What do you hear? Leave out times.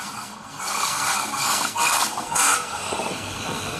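Stadler ABe 4/12 low-floor electric multiple unit of the metre-gauge Wynental and Suhrental railway passing close by on a curve. Its wheels give a steady high squeal, with sharp clicks from the wheels on the rails.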